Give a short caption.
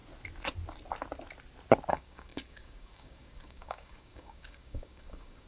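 Close-miked eating of madeleines: biting and chewing with irregular crunches and wet clicks of the mouth, a few sharper crunches standing out.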